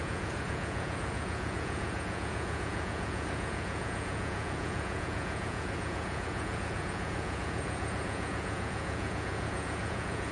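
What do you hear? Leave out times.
Steady, loud engine-room machinery noise.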